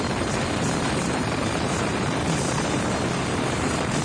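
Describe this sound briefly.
Motorcycle cruising at highway speed: a steady, loud rush of wind and engine noise.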